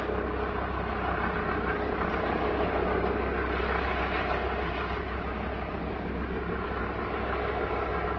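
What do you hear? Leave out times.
A helicopter flying over, its rotor and engine a steady drone that swells and fades a little in loudness.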